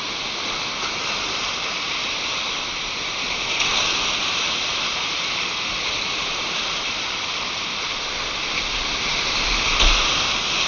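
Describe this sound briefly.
Rushing river whitewater, a steady hiss of moving water.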